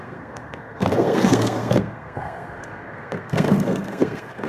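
Large cardboard box being opened by hand: the top flaps are pulled and worked open in three crackling, rustling bursts, the first, about a second in, the loudest.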